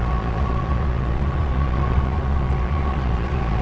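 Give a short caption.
DAF truck's engine and road noise heard from inside the cab while driving.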